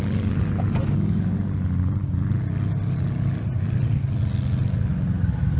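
Polaris RZR 1000 side-by-side's engine running steadily at a low, even pitch.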